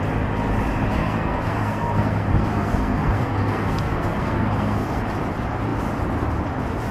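Steady city street ambience: a low, even rumble of road traffic on a wide urban road.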